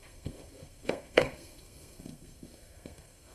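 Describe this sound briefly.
Chef's knife cutting raw butternut squash into chunks on a plastic cutting board: irregular knocks as the blade goes through the firm flesh and meets the board, some in quick runs of two or three.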